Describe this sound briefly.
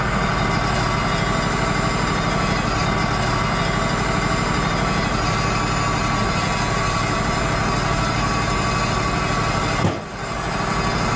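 Wood-Mizer LT35 hydraulic sawmill's engine running steadily, with a steady high whine over it, while the mill is not cutting.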